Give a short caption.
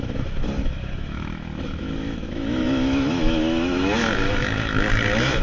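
Dirt bike engine heard close up from the rider's helmet, revving up and down as the throttle is worked over a rough trail, with knocks and rattles from the bumps.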